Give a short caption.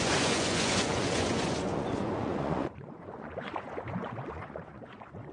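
Loud rush of splashing water and surf as a great white shark breaches and crashes back into the sea.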